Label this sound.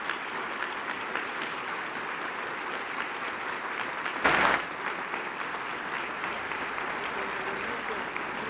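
applause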